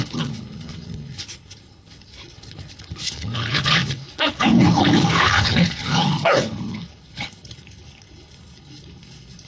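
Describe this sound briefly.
Husky and golden retriever puppies play-fighting: low growls with sharp short barks, in two bouts.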